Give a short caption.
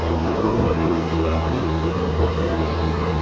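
Diesel engine of a Case IH four-wheel-drive tractor pulling earth scrapers passes close by and its steady running fades gradually as it moves away.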